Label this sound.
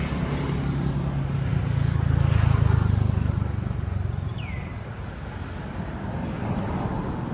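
vehicle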